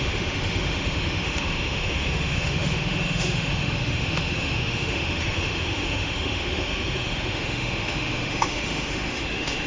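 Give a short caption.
A steel ladle stirring in a wok, with a steady rumble and hiss underneath.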